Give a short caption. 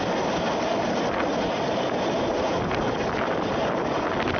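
Narrow-gauge steam train running along the line, heard from beside the locomotive: a steady rumble of wheels on the track with a clickety-clack of rail joints.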